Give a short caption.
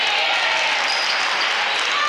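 Basketball game in play: sneakers squeaking on the court floor as players run, over a steady background of shouting voices from players and spectators.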